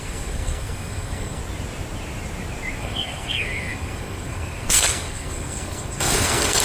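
Wind rumbling on the microphone, with a few short bird chirps, then a single air rifle shot about four and a half seconds in, a sharp crack that is the loudest sound. Near the end a loud rustling hiss sets in.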